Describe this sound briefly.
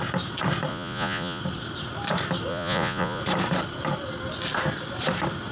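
Kitchen knife chopping green bell pepper on a wooden cutting board.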